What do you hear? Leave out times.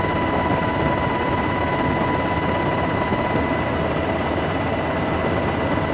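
Steady engine drone with a constant high whine, unchanging throughout.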